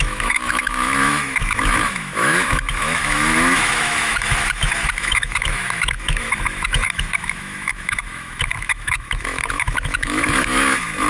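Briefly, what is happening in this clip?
Honda CRF250R four-stroke single-cylinder engine being ridden hard, revving up and dropping back again and again through the track's corners and straights. Wind buffets the helmet camera, and there are frequent clicks and squeaks from the helmet visor over bumps.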